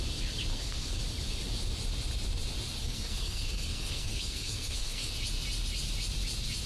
楊梅市富岡里, Taoyuan County - in the Abandoned factory
in the Abandoned factory, Birdsong sound, Cicadas sound, Traffic Sound, Far from the Trains traveling through
Yangmei City, Taoyuan County, Taiwan, 6 August 2014